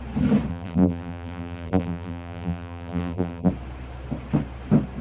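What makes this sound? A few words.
furniture handling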